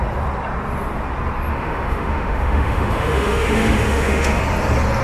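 City street traffic: a steady low rumble of passing vehicles that grows gradually louder in the second half.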